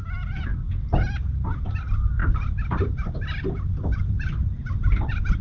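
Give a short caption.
Birds calling in a run of short, repeated clucking calls, with a steady low rumble underneath.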